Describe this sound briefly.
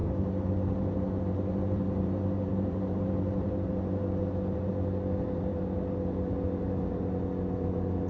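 Benelli 502C's 500 cc parallel-twin engine on its stock exhaust, heard from the rider's seat while cruising at a steady road speed.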